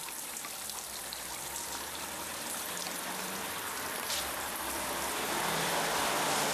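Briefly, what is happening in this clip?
A steady rushing noise that swells and fades slowly, with a low hum underneath.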